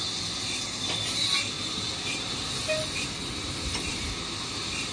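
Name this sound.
sawmill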